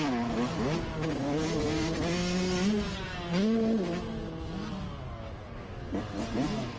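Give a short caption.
Yamaha YZ125 two-stroke single-cylinder motocross engine under hard riding, its pitch climbing and dropping again and again as the throttle is opened and closed, over a steady rush of noise.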